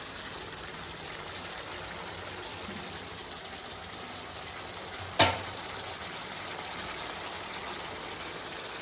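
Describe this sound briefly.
Chicken curry sizzling steadily in a kadai, with a steel spoon clinking against the pan a few times.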